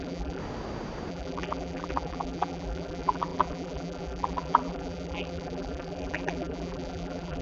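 A cat eating dry kibble from a ceramic bowl: quick clusters of small crunches and clicks as it chews, beginning about one and a half seconds in, with a few scattered ones later.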